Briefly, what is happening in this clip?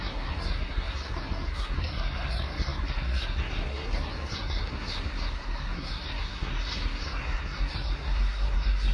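Many small birds chirping in a dawn chorus, with short quick chirps crowding over one another.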